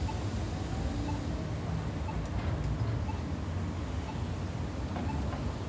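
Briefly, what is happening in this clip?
City street traffic: cars passing with a steady low rumble that swells and fades.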